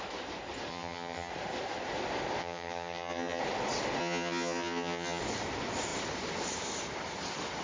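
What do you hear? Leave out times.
High Speed Train of Class 43 power cars and coaches passing close by.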